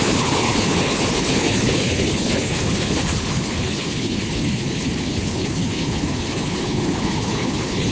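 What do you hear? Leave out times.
Ocean surf breaking and washing up a sandy beach.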